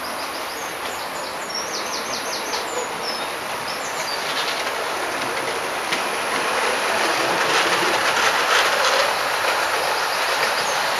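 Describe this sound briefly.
Model railway trains running on the track: a steady rolling rumble of wheels and motor that grows louder as the trains pass close.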